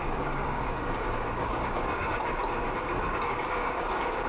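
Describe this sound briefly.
Passenger train coaches rolling along the rails beside a moving car, heard from inside the car mixed with the car's steady road noise.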